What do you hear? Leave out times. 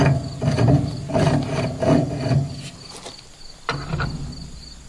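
A hand tap cutting threads into the Farmall H tractor's cast-iron manifold, turned by hand and wrench in short strokes.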